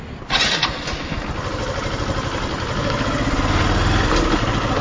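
Motorcycle engine approaching along a road, growing steadily louder as it comes closer. A sudden rush of noise starts about half a second in.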